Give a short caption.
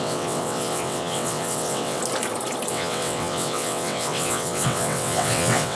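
Cold tap water running and splashing onto a pressure cooker's lid in a sink: the quick cold-water release that cools the cooker and brings its pressure down after cooking.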